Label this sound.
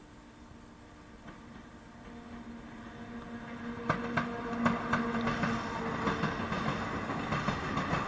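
freight train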